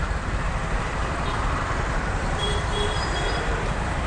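Motorcycle riding through city traffic, heard from the rider's seat as a steady, dense low rumble of engine, road and wind on the microphone. Brief faint high tones come a little past halfway.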